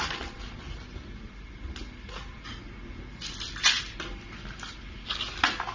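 Paper rustling and crinkling in short irregular bursts, loudest about three and a half seconds in and again twice near the end, as a paper cut-out figure is pulled off a wall and handled over a fire in a steel bowl.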